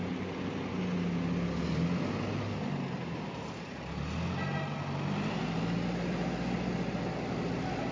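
Diesel engine of an Escorts Hydra 12 pick-and-carry crane running while it hoists a jumbo bag, its engine speed shifting a couple of times.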